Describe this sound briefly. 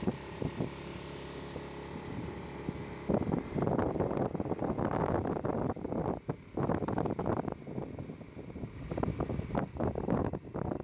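Motorcycle engine running steadily while riding.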